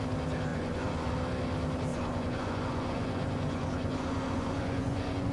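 Sport motorcycle engine running at steady, high revs while cruising at speed. Its even drone holds one pitch throughout, under a constant rush of wind noise.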